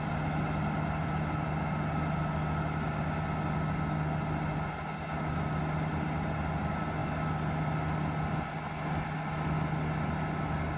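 Heavy farm machinery's diesel engine running steadily at a constant speed, with an even drone and no change in revs.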